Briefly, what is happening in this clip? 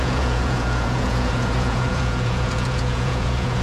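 Farm tractors running steadily under PTO load as a Badger forage box unloads chopped corn silage into a silage blower, with a steady mechanical hum.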